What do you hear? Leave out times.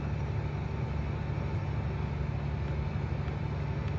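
Steady road noise of a car driving, heard from inside: a constant low hum with a wash of road noise above it.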